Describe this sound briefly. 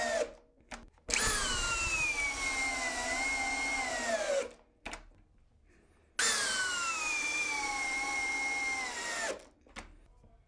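Ingco 20V brushless cordless drill driving long screws into a wooden beam, one screw after another, with short quiet gaps between.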